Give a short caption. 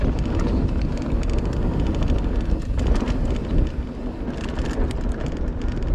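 Polygon Siskiu T7 full-suspension mountain bike riding fast down a dirt singletrack: a continuous rumble of knobby tyres on dirt and leaf litter.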